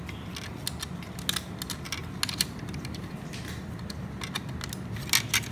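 LEGO plastic bricks clicking and tapping as fingers handle and fit small pieces, scattered light clicks with a quick cluster of louder ones near the end.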